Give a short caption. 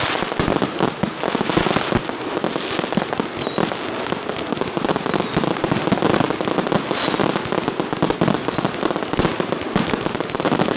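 Fireworks going off in a dense, unbroken barrage: many shells and ground effects firing at once, a continuous rapid string of bangs and crackles with no pauses.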